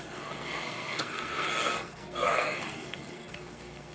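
Gentle, steady blowing through a jeweller's mouth blowpipe to push a lamp flame onto a solder joint: a soft breathy hiss. About two seconds in it breaks for a quick, louder breath, then goes on more faintly.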